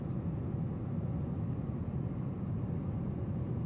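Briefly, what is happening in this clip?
Steady, loud rumbling cabin noise of a Boeing 777-200ER in flight: airflow and engine drone heard from a seat near the back.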